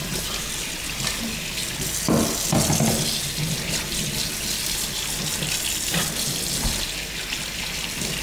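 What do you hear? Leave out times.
Kitchen tap running, its stream splashing over a dishwasher filter rinsed under it in a stainless-steel sink.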